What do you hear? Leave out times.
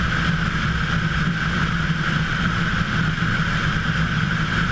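Cessna 185 floatplane's flat-six piston engine and propeller droning steadily in flight, heard from outside under the wing with wind rushing over the microphone.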